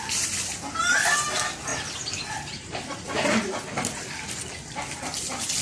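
Backyard fowl clucking and calling, some calls rising in pitch, mixed with short scuffling noises.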